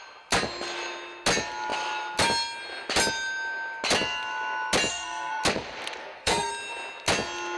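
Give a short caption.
A shot-timer beep.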